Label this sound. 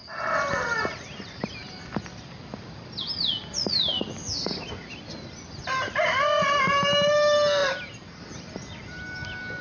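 rooster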